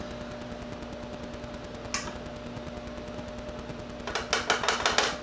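Plastic Tupperware canisters with orange lids clicking and knocking as they are picked up and handled: a single click about two seconds in, then a quick cluster of knocks near the end. A steady low hum runs underneath.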